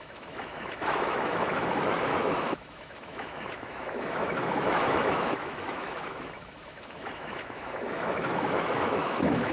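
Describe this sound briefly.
Rushing, water-like noise that swells and fades several times.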